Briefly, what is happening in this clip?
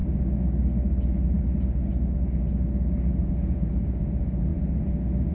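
Passenger train running at speed, heard from inside the carriage.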